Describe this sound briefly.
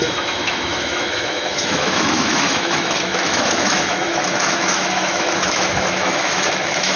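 Racca dough mixer running, its motor and drive turning the hook through pasta dough in the steel bowl: a steady hum with a few short knocks.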